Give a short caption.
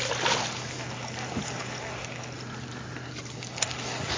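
Steady low hum of the bass boat's electric trolling motor, with a few faint sharp clicks.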